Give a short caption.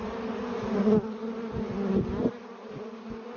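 Honeybees buzzing.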